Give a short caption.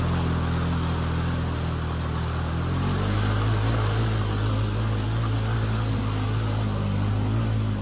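ATV engine running under changing throttle as it is ridden along a rough trail.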